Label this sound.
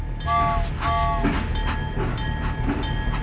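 toy train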